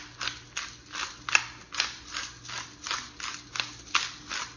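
Pepper mill being twisted by hand, a crisp grinding crunch repeated about three times a second.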